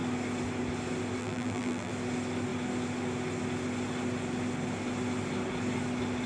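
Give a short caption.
A steady low mechanical hum with a fixed droning tone, unchanging in level.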